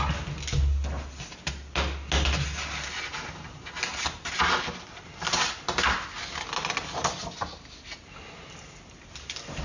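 Sheets of paper being moved and laid out on a desk: irregular rustling and sliding, with sharp taps and clicks scattered through.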